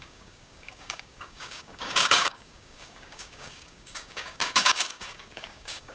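Scattered knocks, clatter and scrapes of a wooden pocket door frame being shifted on a concrete floor and tools being handled, loudest a little over two seconds in and again about four and a half seconds in.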